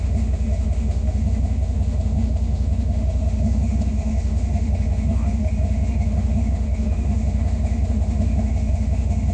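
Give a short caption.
A car engine idling steadily with an even, low pulsing note.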